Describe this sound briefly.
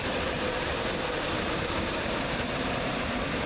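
Ouigo TGV Duplex double-deck high-speed train passing close by at speed.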